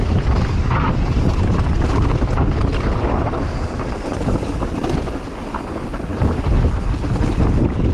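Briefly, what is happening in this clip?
Wind buffeting the microphone during a fast mountain bike descent, a steady low rumble from the ride over the dirt trail, broken by scattered knocks and rattles of the bike over bumps.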